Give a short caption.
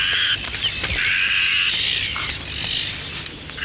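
A flock of azure-winged magpies giving harsh alarm calls over and over, several birds overlapping, as they mob a snake at their nest.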